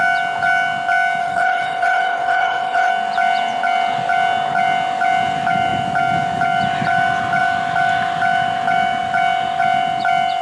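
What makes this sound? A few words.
crossing bell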